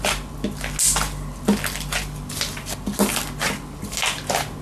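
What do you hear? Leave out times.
Hands kneading heat-softened pink slime worked through with hair mousse.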